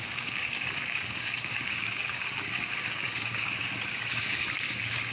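Onion-tomato curry gravy simmering in a steel pan, a steady sizzling hiss, with a few faint clicks as boiled eggs are set into it.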